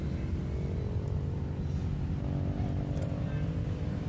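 A motor engine running steadily at a constant low pitch, with a faint click about three seconds in.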